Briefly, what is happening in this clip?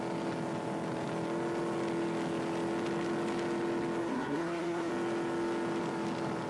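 Ford 460 big-block V8 driving a fiberglass jet boat at cruising speed, a steady engine drone.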